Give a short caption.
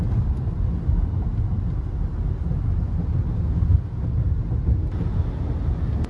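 Car driving on city streets, heard from inside the cabin: a steady low rumble of engine and road noise.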